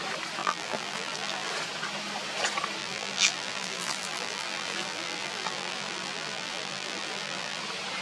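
Steady, even hiss of outdoor background noise, with a few short clicks; the sharpest click comes about three and a half seconds in.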